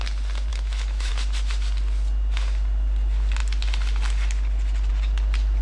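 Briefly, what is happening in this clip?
Clear plastic bag crinkling as dark roasted steeping malt is poured from it into a mesh grain bag: scattered crisp clicks and crackles of grain and plastic, over a steady low hum.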